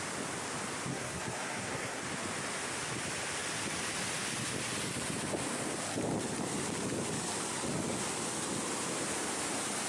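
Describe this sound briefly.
Steady rushing of rain and wind, with wind gusting on the microphone every so often.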